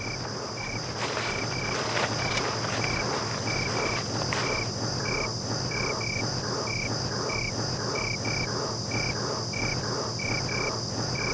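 Night insect ambience: crickets trilling steadily and high, with a shorter chirp repeating about twice a second beneath it.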